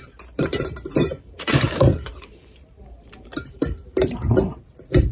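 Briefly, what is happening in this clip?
Stainless steel tea infuser and lid clinking and knocking against a glass teapot as the parts are handled: scattered short clinks and taps.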